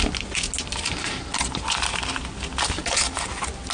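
Cardboard and tissue paper being handled and shifted by hand, giving irregular rustling and crinkling with small clicks and scrapes.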